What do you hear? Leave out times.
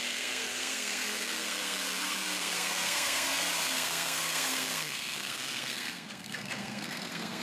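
Modified pulling tractor's engine running flat out under load as it pulls the sled, loud and steady with a dense hiss over a held tone.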